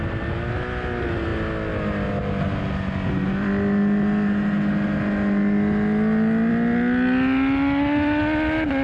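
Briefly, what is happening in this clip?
Honda CBR1000RR Fireblade's inline-four engine through a Leo Vince exhaust, revving hard under acceleration and dropping as it slows for corners, with wind rush over the camera.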